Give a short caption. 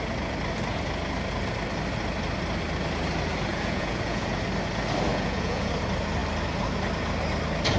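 Hyundai dump truck's diesel engine running steadily while its raised dump bed lowers.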